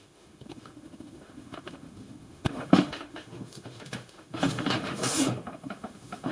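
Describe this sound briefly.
Small steel brake parts being handled and fitted by hand: irregular metal clicks, taps and scrapes as a clevis is fitted to the brake equalising bar.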